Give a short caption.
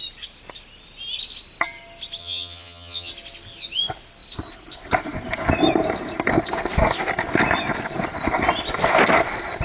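A small songbird singing in short, high, falling whistled notes, phrase after phrase.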